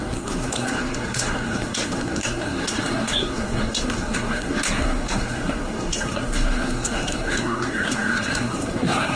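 Close-miked eating of rotisserie chicken: wet chewing and mouth smacks, heard as scattered sharp clicks about once or twice a second. A brief louder noise comes near the end.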